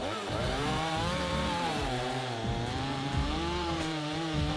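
Two-stroke gas chainsaw cutting into a hickory trunk, its engine pitch rising and falling as the chain bites and eases through the bark. The saw is cutting a girdling ring around the tree to kill it.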